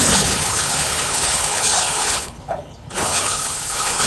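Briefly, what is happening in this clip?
Tomyvic 6-inch battery-powered mini chainsaw cutting tree branches.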